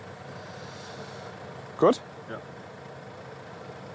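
A car engine idling steadily and low in the background.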